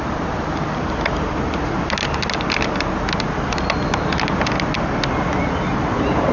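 Steady, distant rumble of an Airbus A320's IAE V2500 jet engines passing overhead on descent. A run of sharp clicks comes in the middle, and two faint high chirps come about half a second in and near the end.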